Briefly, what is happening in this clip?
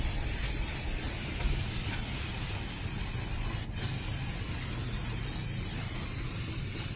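Aerosol can of Würth engine cleaner spraying in a long steady hiss.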